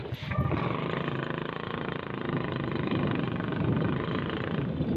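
A motor vehicle's engine running, with road noise, heard from on board while it is moving. The noise jumps louder about a second in.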